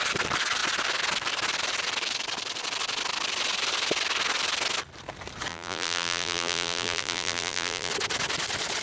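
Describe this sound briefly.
Sandpaper rubbing steadily over a hand-carved wooden bowl, a continuous coarse hiss broken by a few short pauses.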